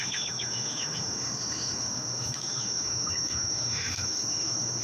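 Steady high-pitched insect chorus, one unbroken trill from marsh insects, with a few faint short chirps in the first second.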